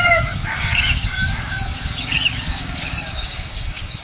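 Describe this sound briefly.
Roosters crowing.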